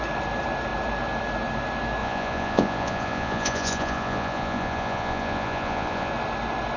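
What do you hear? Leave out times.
Steady hum and hiss of workbench equipment with a thin steady high whine.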